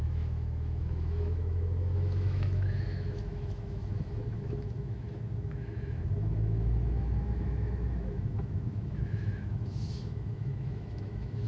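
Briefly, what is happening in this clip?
Car engine and tyre rumble heard from inside the cabin as the car drives slowly. It swells a few times as the car picks up speed.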